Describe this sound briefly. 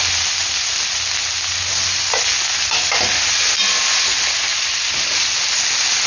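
Sliced onions sizzling in a stainless steel pan, close to browning, with metal tongs clicking against the pan at irregular intervals as they are tossed.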